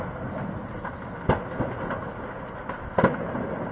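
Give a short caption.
Distant gunfire and explosions.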